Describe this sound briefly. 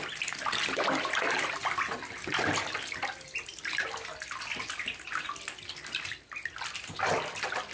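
Water splashing and sloshing in a bathtub as a group of week-old ducklings paddle and dabble in shallow, bubbly bath water.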